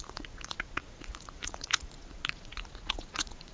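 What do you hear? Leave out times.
Close-miked ASMR mouth sounds.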